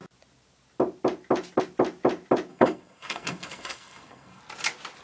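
A quick run of eight knocks on a wooden door, about four a second, followed by lighter clicks and a short rattle as the door's handle and latch are worked and the door opens.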